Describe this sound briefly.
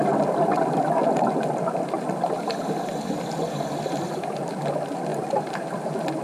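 Scuba diver breathing through a regulator underwater.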